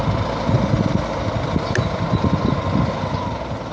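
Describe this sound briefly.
Caterpillar wheel loader's diesel engine running steadily.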